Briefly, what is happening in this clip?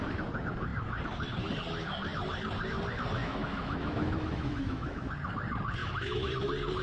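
Motorcycle at speed, with a steady rush of wind on the bike-mounted microphone over the engine, and a siren wailing on and off above it.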